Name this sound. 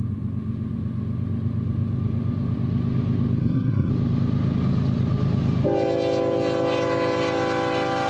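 freight train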